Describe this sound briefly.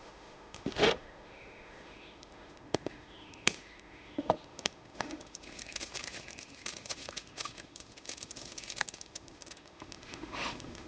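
Wood fire crackling and popping, with a metal ladle stirring and sloshing soup in a large metal pot.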